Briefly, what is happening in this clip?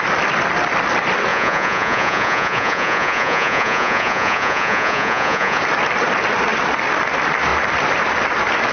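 Sustained applause from a large audience in a legislative chamber, steady and unbroken throughout.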